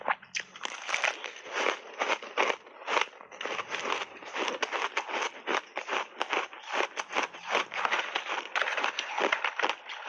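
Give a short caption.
Chewing a big mouthful of crushed ice frozen with mixed fruit pieces, picked up by a lavalier mic close to the mouth: dense, continuous crunching and crackling, full of sharp cracks.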